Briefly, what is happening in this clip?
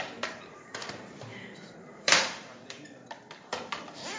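Handling noise of a microphone being fitted to clothing: irregular clicks, knocks and rustles.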